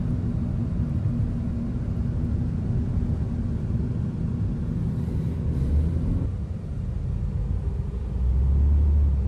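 Steady engine and road noise heard inside a moving car's cabin, a low rumble that gets louder near the end.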